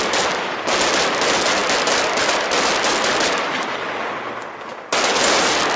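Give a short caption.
Fireworks display: a rapid string of sharp bangs.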